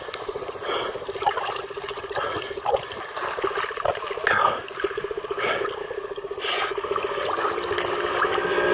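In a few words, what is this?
water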